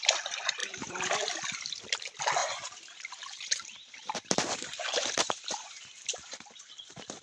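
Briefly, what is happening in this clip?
Rubber boots wading through shallow stream water, splashing irregularly with each step.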